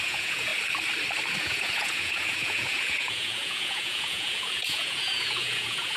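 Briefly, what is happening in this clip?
Shallow stream running over stones and dirt down a forest path, a steady trickling, babbling sound, with a few short sharp clicks scattered through it.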